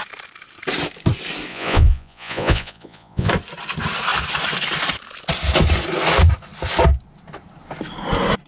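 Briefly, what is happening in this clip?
Rustling and crinkling of foil bubble-wrap insulation screens being handled and pulled from a camper van's windows, with irregular knocks and clatter in a small wooden interior.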